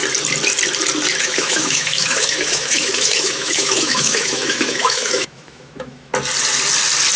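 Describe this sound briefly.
Water running from a bathroom tap into a ceramic sink and splashing over a small die-cast car body being scrubbed with a toothbrush under the stream.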